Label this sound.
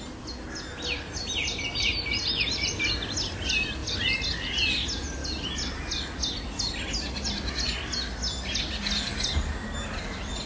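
birds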